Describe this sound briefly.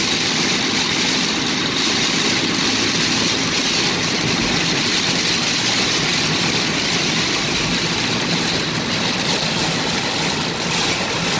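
Heavy rain hitting a car's roof and windshield, heard from inside the cabin, mixed with tyre and road noise at highway speed: a steady, loud hiss.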